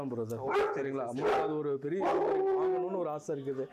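American Akitas whining and crying in drawn-out, wavering calls, one cry held steady for about a second in the second half.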